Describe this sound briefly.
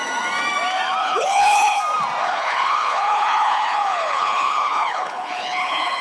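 Concert crowd cheering.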